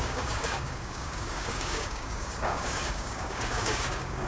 Ob železnici, Maribor, Slovenia - corners for one minute
one minute for this corner - ob železnici 4